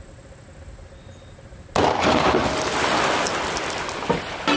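A single 9mm pistol shot about one and a half seconds in, followed by water splashing and gushing out of the glass aquarium it has broken, with a couple of sharp knocks near the end.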